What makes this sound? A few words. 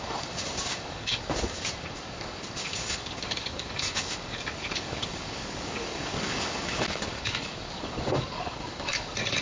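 hand tools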